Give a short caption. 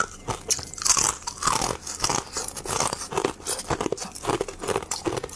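A thin sheet of clear ice being bitten and chewed: a rapid, continuous run of crisp crunches and crackles.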